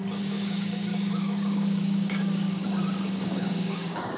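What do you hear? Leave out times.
Workshop machinery running steadily with a low hum and hiss, with a couple of light metallic clinks.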